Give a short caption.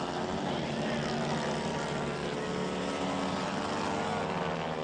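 Engines of several 110cc racing karts running at full throttle on track. Their overlapping pitches rise and fall as the karts accelerate, lift for corners and pass by.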